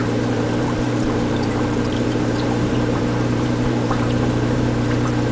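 Aquarium filter running: a steady trickle of water with a low electrical hum, plus a few faint ticks.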